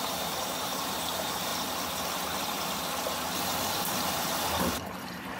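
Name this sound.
washing machine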